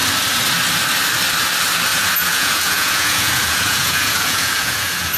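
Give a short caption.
Märklin H0 model freight train, a 3072 diesel locomotive and its wagons, running on metal M-track.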